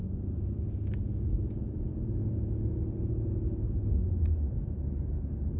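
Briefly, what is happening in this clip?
A car's running engine and road rumble heard from inside the moving car.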